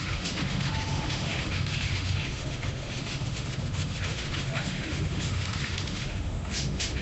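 Salt grains shaken from a plastic bottle pattering faintly onto sliced eggplant and mustard greens in a pot, as scattered light ticks that grow a little stronger near the end, over a low steady background rumble.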